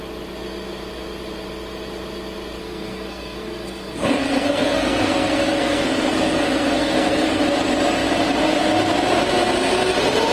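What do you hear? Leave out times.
CNC lathe running.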